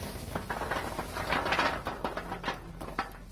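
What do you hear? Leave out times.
Charcoal briquettes dropped by hand onto a pile, clattering against each other. There are a couple of single knocks.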